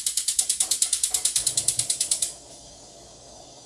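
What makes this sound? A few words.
clicking mechanism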